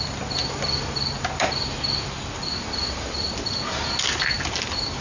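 Light clicks of battery cables and terminals being handled, once about one and a half seconds in and a few times around four seconds. Underneath is a faint high chirp repeating about four times a second, with pauses.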